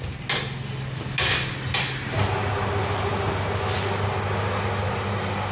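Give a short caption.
Tyre changer at work.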